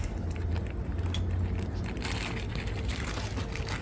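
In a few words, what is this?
metal hardware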